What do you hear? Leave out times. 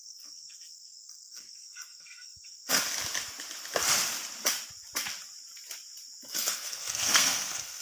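Steady high-pitched drone of insects.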